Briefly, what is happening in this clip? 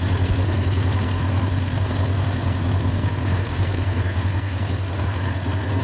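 2001 Triumph TT600's inline four-cylinder engine idling steadily.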